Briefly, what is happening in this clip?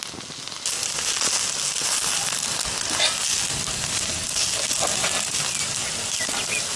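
Wood fire crackling with sharp pops.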